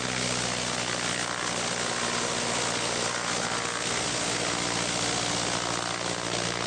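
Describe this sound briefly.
Single-engine Cessna's piston engine and propeller running at takeoff power during its takeoff roll, a steady drone whose pitch sinks a little as the plane passes and draws away.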